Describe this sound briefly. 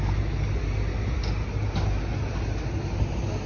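A moored yacht's machinery running.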